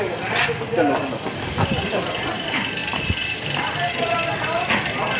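Indistinct voices with a few knocks and thuds as a large cooking pot slung on wooden poles is carried in and set down.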